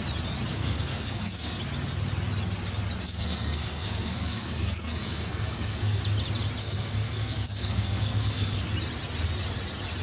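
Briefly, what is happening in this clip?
A white-eye (pleci) giving its 'ngecal' call.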